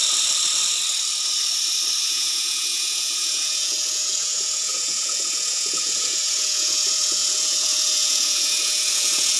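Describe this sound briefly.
Small electric gear motor running steadily with a high whine, its gear train driving a homemade PVC-pipe water pump through a rod linkage.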